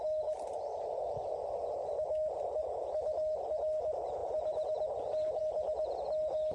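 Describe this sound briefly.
Morse code (CW) signal heard through a Yaesu FT-817 transceiver's receiver: a single steady beep keyed on and off in dots and dashes over a band of receiver hiss.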